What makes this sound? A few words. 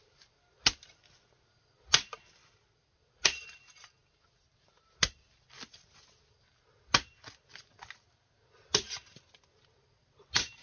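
hand tool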